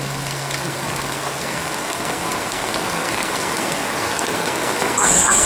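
Steady rain falling on foliage. About four and a half seconds in, a high steady drone and short calls from chickens and ducks come in.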